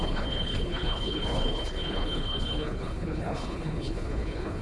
cologne, maybachstrasse, saturn hansa neubau
im verkaufs-kassenbereich des saturn neubaus - kassendruckerorchester, stimmengewirr, das permanente hochtönige piepen von sicherungsanlage
soundmap nrw: social ambiences/ listen to the people - in & outdoor nearfield recordings